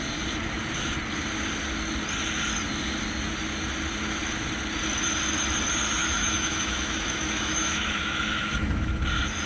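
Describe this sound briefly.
Jet ski running steadily under way, its engine drone mixed with the rush of water past the hull.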